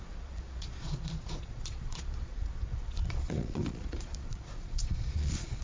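A husky's claws and paws clicking and pattering on a concrete terrace floor as it walks about, with a sharper knock about three seconds in, over a low rumble of phone handling.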